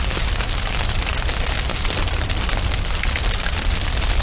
Soundscapes > Nature
Hail and Snow on Tent
This is a recording of a snowstorm from within a tent at base camp on Toubkal, Morocco. The equipment used was a pair of Primo EM272s slung from the washing line just below the ceiling of the tent and recorded into a Zoom F3. Recording made 13th - 14th May, around midnight. The intensity of the storm ebbs and flows with greatest intensity near the start. Other sounds heard are the wind flapping the walls of the tent and the roar of the nearby river in the Mizane Valley (Oued Rheraya). Voices heard are some noisy Lithuanians in a neighbouring camp. There are also occasional voices speaking Arabic. This was recorded during the night so I'm afraid I fell asleep during the recording and some of that is heard - I don't snore though. The picture shown is from the tent earlier in the day before the snowing started.
snow, weather, snowstorm, hailstones, campsite, tent